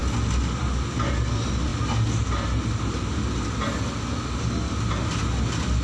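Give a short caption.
Steady low rumble of a moving vehicle, heard from on board, with a few scattered knocks.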